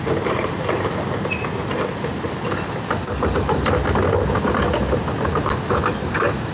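Wooden canal lock gate being opened: a run of irregular clicks and knocks that thickens about two and a half seconds in, over a low rumble.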